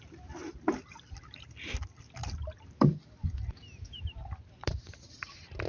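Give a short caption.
Scattered soft knocks, scrapes and drips of hands working at a wet, muddy lump on the wooden floor of a boat.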